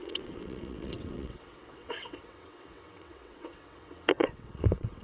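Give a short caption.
Water sloshing in a plastic hydro-dip tub as a board is worked through the floating paint film.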